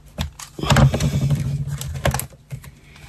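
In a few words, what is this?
rotary cutter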